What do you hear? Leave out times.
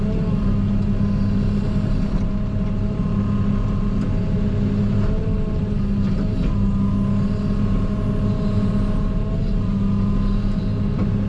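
JCB 48Z-1 mini excavator heard from inside the cab: its diesel engine running steadily under load, with a hydraulic whine that rises and falls in pitch as the controls are worked.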